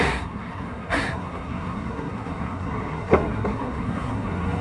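Steady low rumble of idling engines, with two short hissing bursts near the start and a single sharp click a little past halfway.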